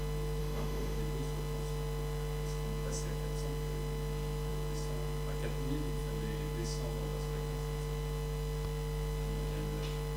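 Steady electrical mains hum, a constant buzz made of several steady tones, with faint off-microphone voice traces underneath.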